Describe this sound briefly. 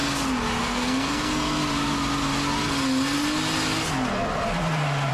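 A race-prepared BMW E30 drift car, heard from inside its cabin.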